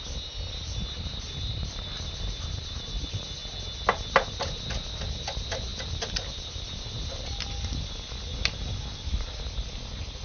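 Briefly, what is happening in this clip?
Metal parts and tools clinking as a Cub motorcycle engine's cylinder head is worked loose and taken off by hand.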